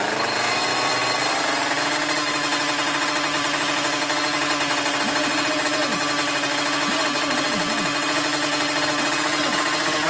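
Two-stroke Kawasaki Ninja 150 drag-bike engine held at high revs on the start line, a fast rattling note with a few brief dips in pitch. Near the end the revs climb sharply as the bike launches.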